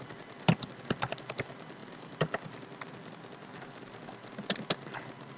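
Computer keyboard typing: a run of faint keystrokes, thinning out for about two seconds midway, then another quick run near the end.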